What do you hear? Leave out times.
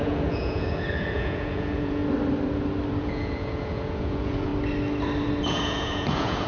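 Badminton rally.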